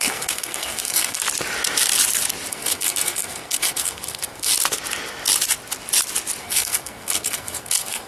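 Small twigs snapping and birch bark crinkling as they are broken up by hand for kindling: a string of short, sharp cracks at an uneven pace, about two a second.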